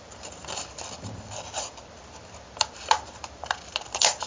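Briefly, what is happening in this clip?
Origami paper being folded and creased by hand: scattered crinkles, rustles and sharp paper crackles.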